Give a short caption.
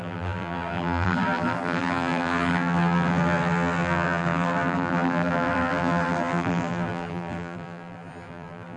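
Bus engines in a bus terminal.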